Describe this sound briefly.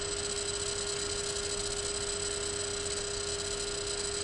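Steady electrical hum with a high whine in the recording.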